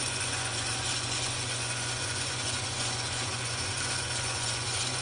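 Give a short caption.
MX-210V 8x16 benchtop metal lathe running steadily with a constant hum while a turning tool cuts along a spinning aluminum bar, throwing off stringy chips.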